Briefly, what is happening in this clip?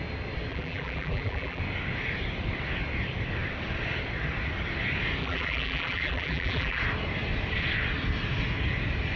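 Jet engine noise from a light business jet's twin rear-mounted turbofans during its landing rollout.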